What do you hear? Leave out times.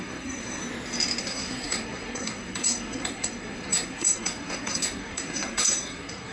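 Scattered light metallic clicks and clinks as a dirt-bike fork's damper rod assembly is slid in through the top of the fork tube and the fork is handled.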